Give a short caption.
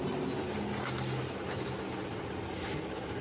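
Brother DCP-L2541DW laser printer running a copy job: the steady mechanical sound of its motor and rollers feeding the page through.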